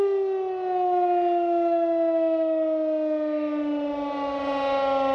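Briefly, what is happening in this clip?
Federal Signal Model 5B electromechanical fire siren sounding its test.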